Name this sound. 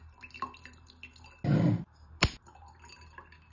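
cocktail shaker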